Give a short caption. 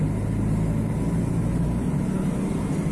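Mercedes-Benz OM 457 LA six-cylinder turbodiesel of an O-500MDA articulated bus running steadily.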